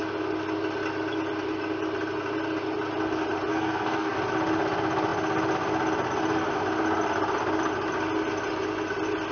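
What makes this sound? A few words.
wood lathe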